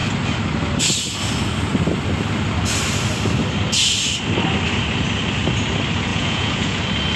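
A coach bus's diesel engine running as it pulls past close by, with three short bursts of air hiss from its air brakes at about a half, two and a half and three and a half seconds in.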